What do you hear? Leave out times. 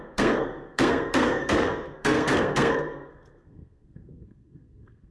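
Strings of pistol shots fired in rapid succession during an IPSC stage, each shot ringing out in the enclosed indoor range.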